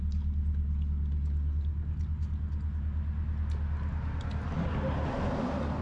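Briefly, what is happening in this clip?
A steady low hum.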